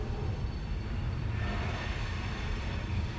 Praha, Zizkov, freight train - train in the distance
23 June 2011